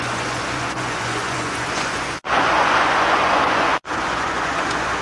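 Steady rush of a flowing river, louder for about a second and a half in the middle, cutting out briefly twice.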